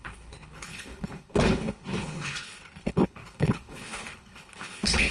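Knocks and scuffs from a cardboard shoebox being handled and set down on a laminate floor, with one sharp thump about one and a half seconds in. Near the end a puppy jumps up and paws at the box, giving a quick flurry of louder knocks and scrabbling.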